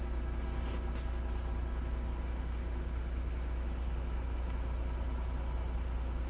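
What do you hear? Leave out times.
An engine running steadily at a constant speed: a deep, even drone that does not change.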